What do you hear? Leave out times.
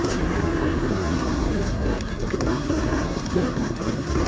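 A 300 cc two-stroke enduro motorcycle engine running under load as the bike climbs a steep grassy slope. The note wavers slightly up and down with the throttle.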